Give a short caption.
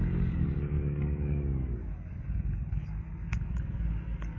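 Crossle sporting trials car's engine running and revving as the car works through a trials section, its pitch wavering up and down.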